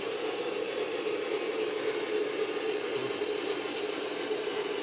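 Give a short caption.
Model train running on the layout track.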